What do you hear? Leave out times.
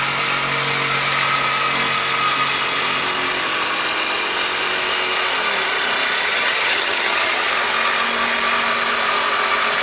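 Corded Ridgid jigsaw running steadily at full speed, its blade cutting through a wooden panel with a continuous high whine.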